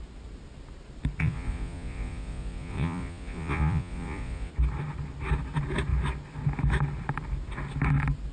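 Irregular knocks and crunches of broken pack ice, a few single ones at first, then a busy cluster in the second half with the loudest near the end.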